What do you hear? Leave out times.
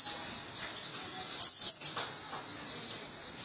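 White-eye (pleci) calling from its cage in short, high, falling chirps, two to four in quick succession.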